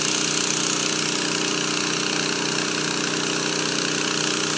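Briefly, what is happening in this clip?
Engine of a slow-moving vehicle running steadily at an even pace.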